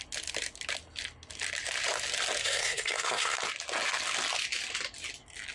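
Packaging being crinkled and torn off a spiral notebook by hand: a dense run of crackles and rustles, loudest in the middle, dying away near the end.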